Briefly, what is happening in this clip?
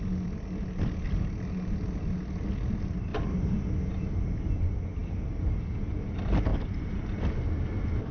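Wind on the microphone and road noise from a moving bicycle.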